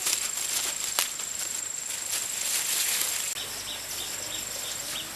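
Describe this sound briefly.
Outdoor ambience: scattered sharp knocks and clicks, short high chirps, and a steady high insect whine.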